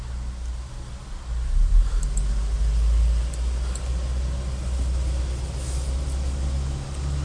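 A low rumble that gets louder about one and a half seconds in and stays steady, with a few computer-mouse clicks over it.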